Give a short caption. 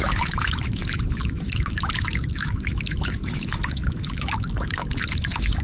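Catfish thrashing and flapping in shallow muddy water, a dense run of sharp splashes and slaps.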